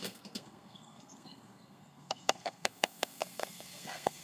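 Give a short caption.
A metal spoon clicks and taps against a plastic cup as baking soda is added.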